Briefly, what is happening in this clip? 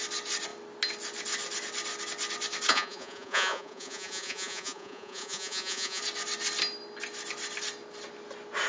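Hand wire brush scrubbing rust and scale off a car's front wheel hub face and lip in quick back-and-forth strokes.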